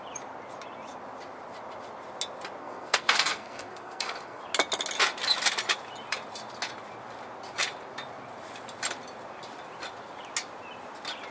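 Hollow aluminum lawn chair frame clinking and knocking as it is handled, with the rustle of old plastic webbing being pulled off it. Scattered sharp taps, busiest about three seconds in and again around five to six seconds in.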